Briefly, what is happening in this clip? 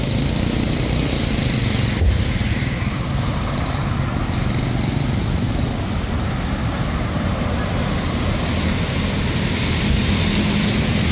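Busy city-street traffic.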